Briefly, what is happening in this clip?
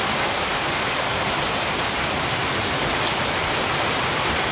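Steady, even hiss of noise with no pitch, rain-like in character.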